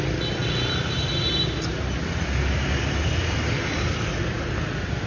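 Busy city road traffic: a steady low rumble of passing motor vehicles.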